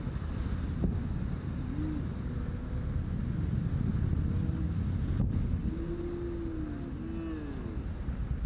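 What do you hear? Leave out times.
Cigarette speedboat's engines running hard through rough inlet waves, their pitch swooping up and down again and again as the hull rides and jumps over the swells.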